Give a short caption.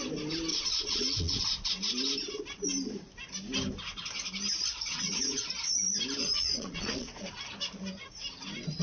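Flock of zebra finches calling, with stretches of rapid high-pitched chattering, over a low repeated cooing from another bird.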